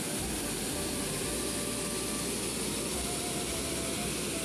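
Waterfall: water pouring over a rock ledge and crashing into the gorge below, a steady, even rushing.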